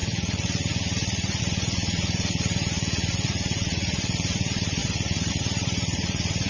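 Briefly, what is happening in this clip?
Steady rushing noise over a low hum: a motor-driven water pump running and water gushing from its outlet while draining the pond.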